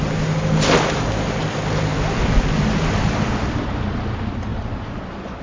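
A boat motor hums steadily under wind and water noise, with a sharp splash about a second in as a wire crab trap goes over the side. The noise fades toward the end.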